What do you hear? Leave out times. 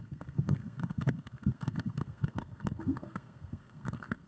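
Water noise picked up by an underwater camera on a landing-net pole: an uneven rush and rumble of moving water, with dense irregular clicks and knocks throughout.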